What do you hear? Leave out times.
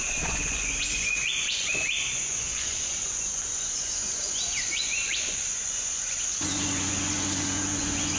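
Forest ambience: a steady high insect drone under scattered bird chirps and short rising calls.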